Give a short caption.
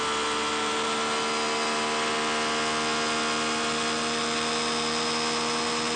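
Honda NSX GT500 race car's V6 engine at full throttle, heard from inside the cockpit, its pitch slowly climbing at high revs.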